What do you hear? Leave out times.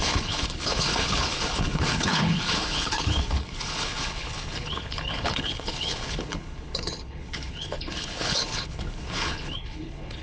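Plastic bags and cardboard rustling and crinkling as hands rummage through a packing box, with sharp crackles and a few knocks.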